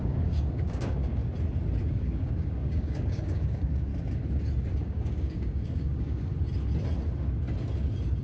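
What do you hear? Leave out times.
Bogie covered freight wagons rolling past on the rails: a steady deep rumble from the wheels on the track, with occasional sharp clanks and clicks.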